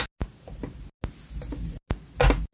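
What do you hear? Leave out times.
Plastic LEGO bricks being handled and pressed together.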